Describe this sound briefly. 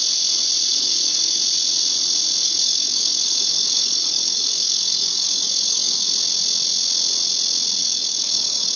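Black cicada (Cryptotympana atrata) calling.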